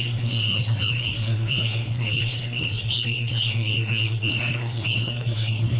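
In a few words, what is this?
duckling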